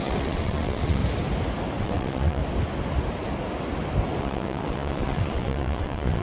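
Ocean surf washing and breaking over a rocky shore platform, a steady rushing, with wind gusting on the microphone.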